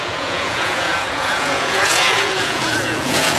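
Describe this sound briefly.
Pro drift cars, among them a V8 Ford Mustang RTR, running a tandem drift with their engines revving up and down over and over as they slide, over a haze of spinning-tyre noise.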